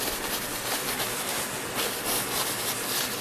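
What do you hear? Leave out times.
Paintbrush dabbing and stroking oil paint onto a canvas: a few soft, irregular scratchy strokes over a steady low room hum.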